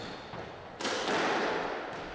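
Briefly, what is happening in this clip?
Squash rally.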